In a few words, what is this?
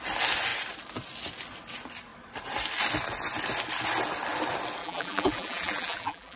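tissue paper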